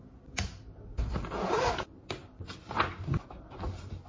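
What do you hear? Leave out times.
Small toiletry items and a pen being picked up and handled at a desk: a string of light clicks and taps.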